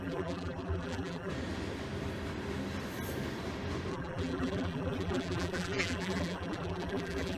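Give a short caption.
Covered hopper freight cars rolling past, their steel wheels running steadily on the rails.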